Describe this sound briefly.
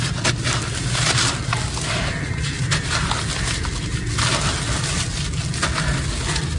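Soft, dry reused cement being crushed by hand and crumbling into water, with irregular crackling and crunching.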